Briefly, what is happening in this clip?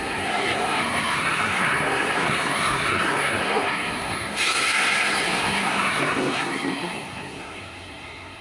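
Two coupled SA133 diesel railbuses passing close by: a steady low engine hum under wheel and rail noise.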